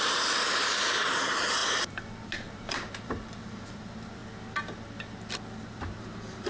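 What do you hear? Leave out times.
A handheld gas torch hisses steadily as it heats a seized, rusted strut retaining nut.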